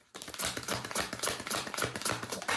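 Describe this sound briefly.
Tarot deck being shuffled by hand: a quick run of card flicks and slaps.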